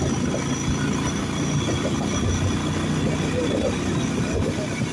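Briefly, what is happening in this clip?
Motorcycle engine running low and steady as the bike rolls over a rough gravel road, with scattered thumps and knocks from the bumps.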